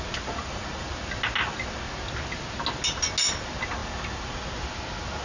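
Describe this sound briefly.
A few light clinks and knocks of laboratory glassware and a metal clamp being handled as a condenser is taken down.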